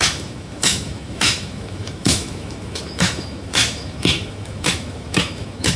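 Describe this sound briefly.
Tool chopping wood.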